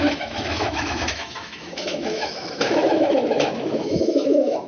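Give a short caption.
Domestic pigeons cooing.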